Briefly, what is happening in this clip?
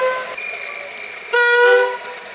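Two-tone train horn sounding in short blasts.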